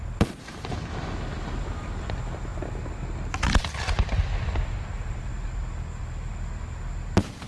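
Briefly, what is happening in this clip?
Aerial fireworks shells bursting overhead: about seven sharp bangs at irregular intervals, some in quick pairs, over a steady low rumble.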